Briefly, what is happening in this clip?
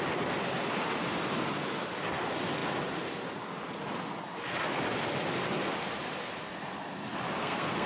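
Ocean surf.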